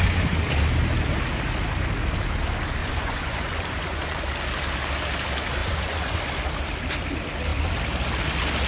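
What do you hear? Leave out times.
Outdoor traffic ambience.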